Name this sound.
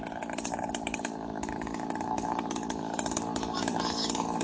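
RC car engine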